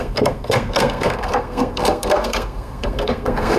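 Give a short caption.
Irregular clicks and knocks of cable plugs and connectors being handled and pulled out at the back of a computer.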